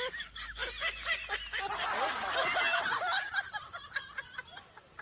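Laughter, lasting about three and a half seconds before dying away.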